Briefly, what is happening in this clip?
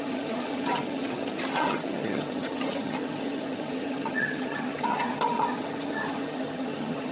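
A steady low hum, with a few faint clinks and knocks scattered through it.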